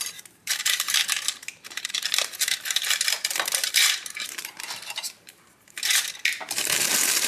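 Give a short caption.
Small plastic items rattling and clattering as they are handled and sorted into a clear acrylic organizer.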